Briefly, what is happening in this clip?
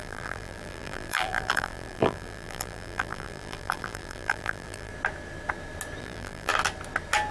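Irregular plastic clicks and taps as AA batteries are taken out of and fitted into an air-conditioner remote control's battery compartment, and the snap-on battery cover is put back.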